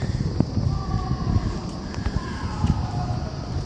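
Outdoor city ambience with wind rumbling on the phone's microphone.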